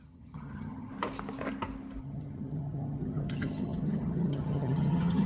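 Scattered light plastic clicks and rubbing as a DDR4 RAM stick is worked toward a motherboard DIMM slot, over a faint steady hum. A low rumble of handling noise builds in the second half.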